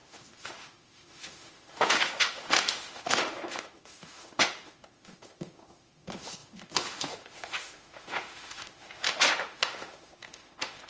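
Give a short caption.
Papers and books being handled at a desk.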